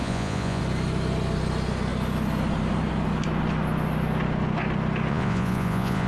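Forklift engine running steadily while it sets down a heavy load, with two light clicks about three and four and a half seconds in.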